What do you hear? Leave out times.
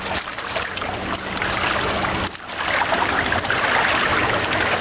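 Coastal motor ship's diesel engine running with a steady low hum as it passes close by, over a continuous rush of water along the hull.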